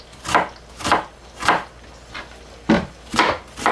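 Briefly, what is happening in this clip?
Chef's knife slicing an onion on a cutting board.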